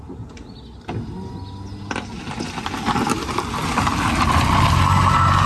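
Car pulling away and driving past close by, its engine and tyre noise growing steadily louder over the last few seconds.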